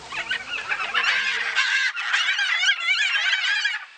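A flock of macaws calling: many overlapping squawks and chattering calls that start just after the beginning and grow louder about a second in.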